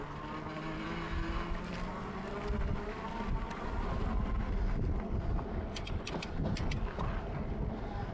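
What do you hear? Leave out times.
Wind buffeting the microphone of a fat-tire electric bike rolling fast on a dirt trail.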